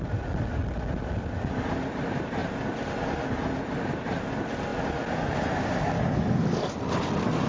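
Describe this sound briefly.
Strong tornado wind rushing and buffeting the microphone, with a vehicle's engine and road noise underneath.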